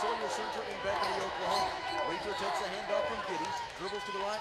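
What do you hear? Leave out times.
A basketball bouncing on a hardwood gym court during play, with players' and spectators' voices in the hall.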